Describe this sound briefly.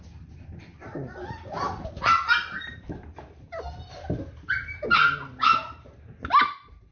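Mini goldendoodle puppies barking in high-pitched yaps, in scattered bursts.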